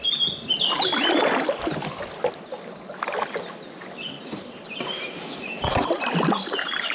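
Kayak paddle strokes dipping and splashing in calm lake water, the loudest about a second in and again around six seconds, with short high bird chirps over them.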